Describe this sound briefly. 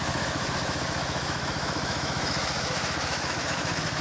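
Single-cylinder diesel engine of a Kentavr MB 1010DE-6 walk-behind tractor running steadily under load while pulling a vibrating riddle potato digger through dry soil.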